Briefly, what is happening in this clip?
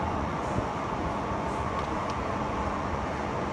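Metro train in motion heard from inside the passenger carriage: a steady rumble and hiss with a faint steady hum.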